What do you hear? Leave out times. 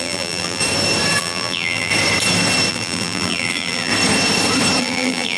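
Outdoor forest ambience: insects droning steadily at a high pitch.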